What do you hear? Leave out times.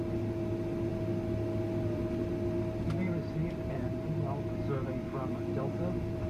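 Cabin noise inside a Boeing 767-400 rolling along the ground after landing: a steady engine hum with two constant tones, one low and one higher, over a low rumble. Indistinct passenger voices sound faintly beneath it.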